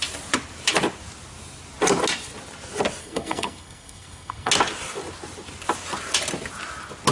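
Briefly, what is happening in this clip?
Irregular knocks, clicks and rustling as hands work an engine mount into place in a car's engine bay, shifting parts and hoses.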